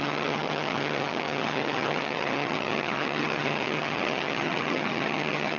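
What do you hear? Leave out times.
Shallow rocky mountain stream rushing steadily over boulders and small cascades.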